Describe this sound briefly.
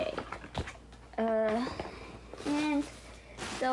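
Rustling and light clicks of an album's paper booklet, photo cards and packaging being handled and packed back into its box.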